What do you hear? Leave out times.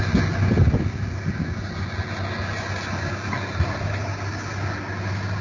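Diesel engine of a Hyundai hydraulic excavator running steadily as the machine works itself through deep mud, with a low hum.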